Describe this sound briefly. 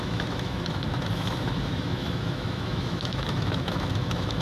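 Heavy rain on a car's roof and windscreen, heard from inside the moving car over a steady low rumble of the car running on the wet road, with scattered drops ticking.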